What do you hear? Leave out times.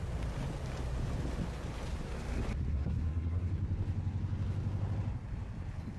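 Snowplow train pushing through deep snow drifts.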